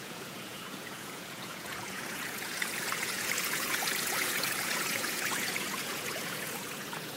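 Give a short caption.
Running water trickling and splashing.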